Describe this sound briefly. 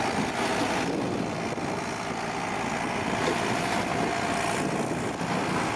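Diesel engine of a 2006 Komatsu SK1020-5N skid steer, a Yanmar 3.3-litre four-cylinder, running steadily, its sound shifting a little now and then.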